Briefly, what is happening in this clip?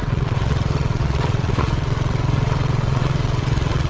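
A small engine running steadily at an even speed, a low continuous hum with no change in pace.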